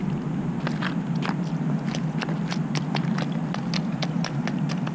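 Raindrops ticking irregularly on an umbrella, a few sharp taps a second, over a steady low rumble.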